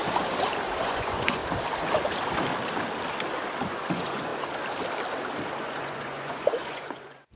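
Creek water rushing and splashing around a moving kayak, with small drips and paddle splashes. The sound fades and cuts off suddenly shortly before the end.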